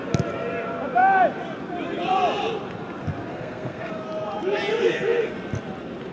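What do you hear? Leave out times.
Football match ambience from the pitch.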